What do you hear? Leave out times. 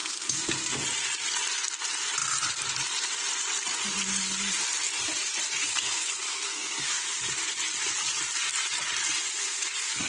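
Beef frying with onions and tomatoes in an electric pressure cooker's inner pot: a steady sizzle, with a spatula stirring and knocking against the pot many times.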